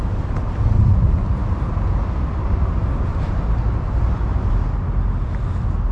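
Wind buffeting the microphone outdoors: a steady low rumble that swells briefly about a second in, with faint small ticks above it.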